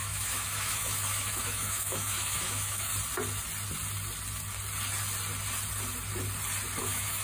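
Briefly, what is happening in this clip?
Wooden spatula stirring and scraping creamy spinach in a nonstick frying pan over steady sizzling.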